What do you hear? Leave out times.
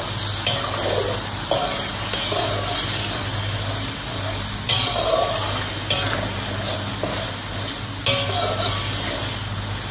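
Metal slotted spatula stirring and scraping in a metal wok, clicking against the pan, while the sauce sizzles.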